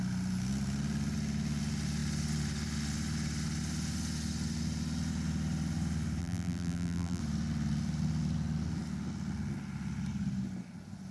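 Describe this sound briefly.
Tracked rice-hauling tractor's Mitsubishi engine running steadily as the loaded machine travels.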